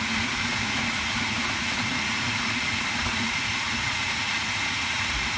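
National electric food chopper running steadily, its blades chopping mango, onion, tomato and herbs in water into a coarse chutney. A low motor hum under the whir drops out a little past halfway.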